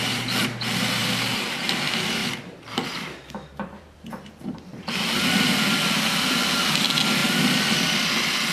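Cordless drill drilling out the old rivet on a power window regulator's metal rail. It runs for about three seconds, stops for a couple of seconds, then runs again for about four seconds and stops near the end.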